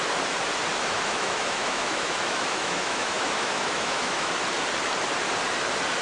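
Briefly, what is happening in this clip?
Steady rushing of a mountain stream's water, an even hiss with no breaks.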